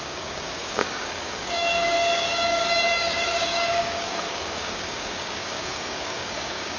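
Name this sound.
train horn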